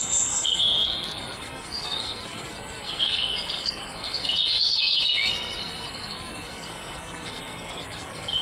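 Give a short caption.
Songbirds singing faintly in short, warbling phrases with pauses between.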